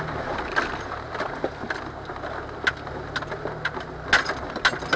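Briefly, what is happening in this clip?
Jeep Wrangler engine running at low speed, its pitch rising and falling with the throttle, heard from inside the cab. Frequent sharp knocks, clunks and rattles come from the body, suspension and loose contents as the Jeep jolts over rocks.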